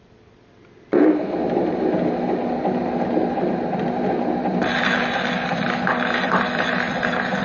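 Columbia BC Graphophone's reproducer setting down on a pink Lambert celluloid cylinder record about half a second in with a sudden thump, then the lead-in groove playing: steady surface noise over the machine's running hum, turning hissier a little after halfway.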